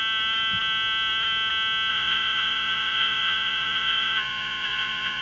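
Automatic Electric step-by-step mechanical howler sounding through a telephone off the hook: a steady howl of several high tones at once, with faint clicks, that shifts down a little in pitch about three-quarters of the way in. It is the off-hook warning that tells a subscriber the receiver has been left off.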